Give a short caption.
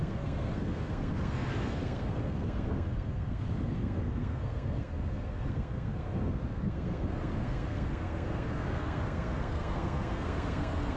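Motorcycle riding noise: the engine runs at road speed under a steady rush of wind on the camera's microphone, with a constant low rumble.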